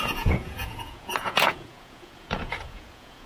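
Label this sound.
plastic container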